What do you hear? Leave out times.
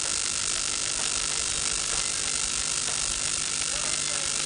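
Steady background hiss and electrical hum, with a few faint, brief distant sounds.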